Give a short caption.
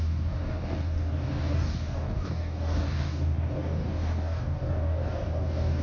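Small fishing boat's engine running steadily under way.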